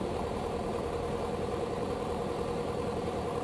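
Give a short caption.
Steady drone of a Beechcraft Sundowner's piston engine and propeller, heard inside the cockpit on final approach, with an even, unchanging pitch.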